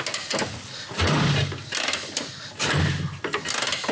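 1947 Harley-Davidson being kick-started with the ignition on after priming: two hard kicks about two seconds apart, each a short low churn of the engine turning over without catching, with mechanical clicks and rattles between.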